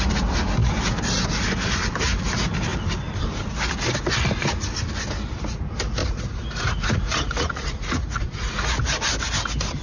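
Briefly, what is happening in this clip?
Detail brush scrubbing a car's plastic dashboard trim and steering wheel with spray cleaner: a continuous scratchy rubbing with small clicks.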